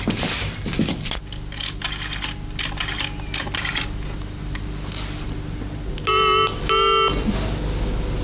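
Telephone being dialled, a quick run of dial clicks, then the ringing tone in the earpiece: one double ring, two short rings close together, about six seconds in, as the call rings through before it is answered.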